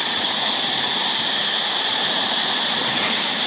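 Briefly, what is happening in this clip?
Steady, high-pitched chorus of forest insects, a continuous shrill buzz with a fast pulse, with a few faint clicks.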